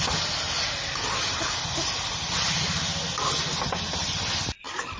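Raw chicken pieces sizzling in hot oil and onion-tomato masala in an aluminium kadai, stirred with a metal slotted spoon, with a few light clicks of the spoon against the pan. The sound cuts out briefly near the end.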